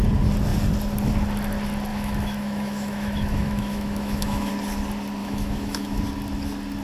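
A boat's electric trolling motor humming steadily, with a second, slightly higher tone joining near the end, under wind rumbling on the microphone.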